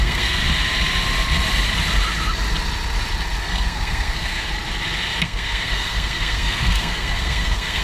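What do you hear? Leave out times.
Kart engine running hard around a circuit.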